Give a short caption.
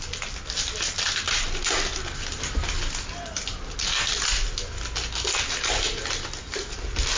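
Foil trading-card pack wrappers crinkling and tearing as they are opened by hand, in irregular bunches of crackles.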